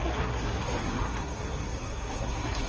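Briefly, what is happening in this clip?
A hooked striped bass thrashing and splashing in shallow river water while it is reeled in and landed.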